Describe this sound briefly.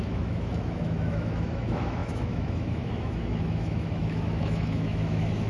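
Steady low drone of engines running in city street noise, with a faint murmur of voices.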